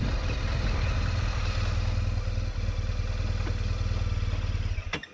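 BMW R 1200 GS flat-twin boxer engine running at low revs as the motorcycle rolls slowly over gravel, then switched off abruptly about four and a half seconds in.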